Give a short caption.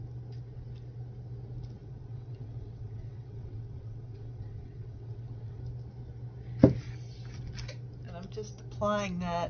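Scattered light clicks and knocks of a metal spoon against a tin can of thick craft paste as it is stirred and spread, over a steady low hum.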